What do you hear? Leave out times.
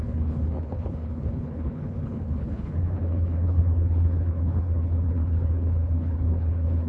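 Heavy diesel dump truck's engine heard from inside the cab while driving, a steady low drone.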